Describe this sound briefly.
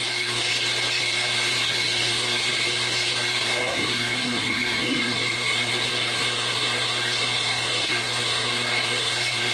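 Steady rush of a river on a film soundtrack, played through a television's speakers, with a strong low rumble under it.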